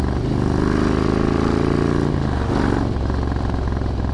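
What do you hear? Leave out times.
Harley-Davidson Road Glide's V-twin engine running under way.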